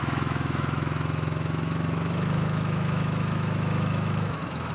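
DuroMax 7 hp single-cylinder side-shaft engine repowering a quad, running steadily; it revs up a little about halfway through and drops back near the end.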